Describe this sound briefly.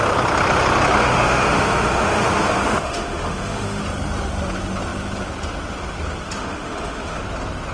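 A heavy vehicle's engine running close by, a steady hum under a rushing noise.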